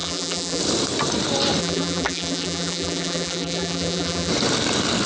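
A breaded cheese pork cutlet deep-frying in hot oil in a small pot: a steady crackling sizzle with small pops, starting as the cutlet goes into the oil.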